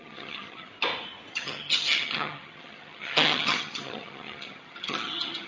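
Manual cup sealing machine being worked: the metal cup holder is slid in under the sealing head, the handle is pulled down to heat-seal and trim the film over the cup, and the holder is slid back out. The result is a run of metallic clunks and sliding scrapes, the loudest about three and a half seconds in.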